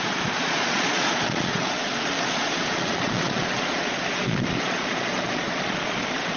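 Heavy rain and wind of Hurricane Sandy, a steady hiss, with a brief low rumble about two-thirds of the way through.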